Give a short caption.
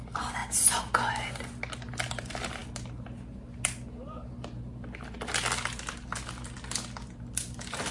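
Clear plastic bag around a wax melt container crinkling as it is handled, in irregular bursts.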